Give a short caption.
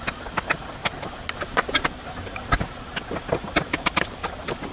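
Diagonal cutters snipping component leads on a circuit board.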